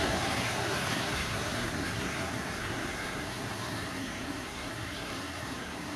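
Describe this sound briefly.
NJ Transit GP40PH-2B diesel locomotive and its train pulling away, the engine's steady drone fading as it recedes.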